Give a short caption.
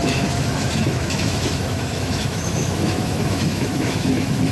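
A diesel-hauled passenger train passing close alongside on the next track, heard from the open window of another moving train.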